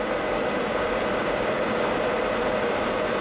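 A steady mechanical hum and hiss with a faint even tone running through it, unchanging throughout.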